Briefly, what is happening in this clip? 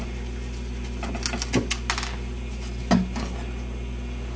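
A television's masonite back cover being handled and pried off its wooden cabinet.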